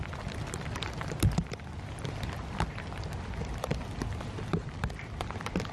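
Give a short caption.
Rain falling steadily, a constant hiss with irregular sharp ticks of single drops striking nearby surfaces.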